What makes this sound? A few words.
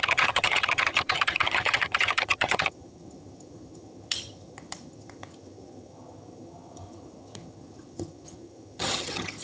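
plastic bag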